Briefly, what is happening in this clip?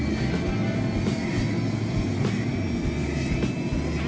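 Robinson R66's Rolls-Royce RR300 turboshaft engine running steadily on the ground with the main rotor turning slowly: a run-up to dry out the engine after a compressor wash and rinse.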